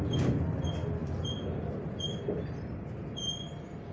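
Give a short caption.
MAZ 105 articulated diesel city bus heard from on board.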